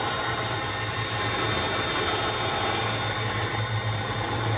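Winch motor running steadily as it hauls a truss up into the tree, a constant low hum.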